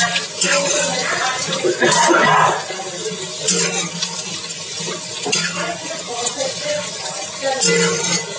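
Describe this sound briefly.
A ladle stirring and scraping sliced onions and dried red chillies as they fry in an iron kadai, with scattered clinks of the ladle against the pan.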